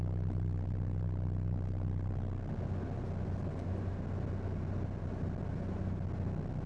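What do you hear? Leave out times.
City bus engine running with road noise, heard from inside the moving bus; the low engine note shifts a few times as the bus changes speed.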